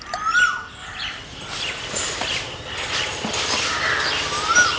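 Birds calling outdoors: one bird repeats a short call that rises and falls in pitch, near the start and again near the end, over scattered higher chirps from other birds.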